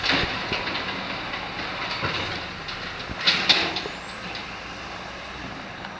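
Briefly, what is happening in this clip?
Automated side-loader garbage truck's engine running while its hydraulic arm grabs, lifts and tips a wheeled trash cart.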